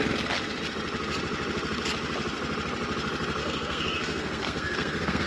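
Small petrol scooter engine running steadily at low speed under light throttle.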